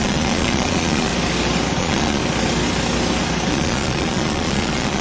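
A steady engine drone, like a small engine idling, holding an even level with a low hum underneath.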